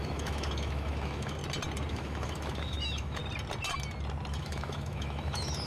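Water splashing and dripping from a round lift net as it is hauled up out of the sea, over a steady low hum. A few short, high bird chirps come about two and a half seconds in and near the end.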